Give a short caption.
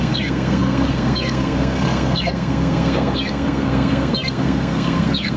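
Steady engine and traffic rumble.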